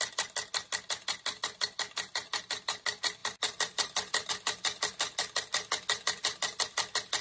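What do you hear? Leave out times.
Homemade solenoid engine running.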